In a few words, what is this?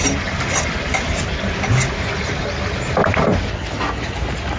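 knife sharpening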